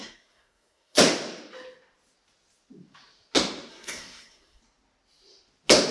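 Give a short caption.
Four loud, sharp slaps or bangs, each ringing out briefly in a hard-walled room.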